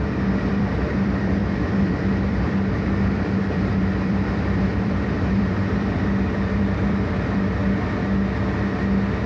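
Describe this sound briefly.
Inside a 1993 Sanos S215 city bus cruising at about 80 km/h. Its MAN D2866UH 240 hp diesel engine and ZF Ecomat automatic gearbox give a steady drone of unchanging pitch under an even hiss of road noise.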